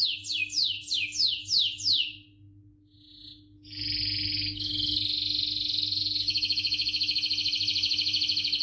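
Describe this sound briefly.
Domestic canary singing.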